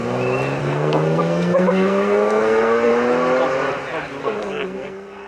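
Rally car engine accelerating away, its pitch rising steadily for about four seconds, then dropping with a gear change and fading as the car moves off. A single sharp crack about one and a half seconds in.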